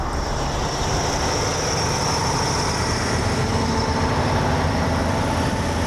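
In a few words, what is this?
semi truck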